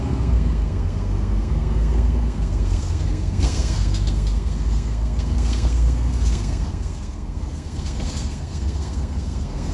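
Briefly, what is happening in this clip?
Scania NewOmnicity city bus driving, heard from inside the passenger cabin: a steady low engine and running hum whose pitch rises and falls as the bus changes speed.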